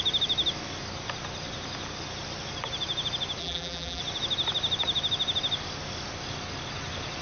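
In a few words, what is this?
insect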